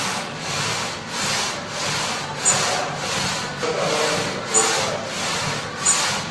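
Plate-loaded leg press machine worked through steady reps: a rhythmic rasping slide of the weighted sled, repeating about every two-thirds of a second.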